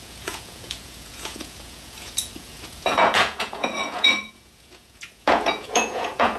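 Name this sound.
chopsticks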